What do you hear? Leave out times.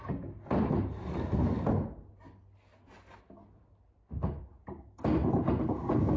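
Wooden drawers of a circa-1900 apothecary cabinet being slid into and out of their cubby holes.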